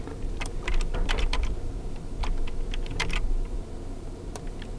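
Light, irregular clicking and tapping from computer input: a quick cluster about a second in, another around three seconds in, and a single click near the end.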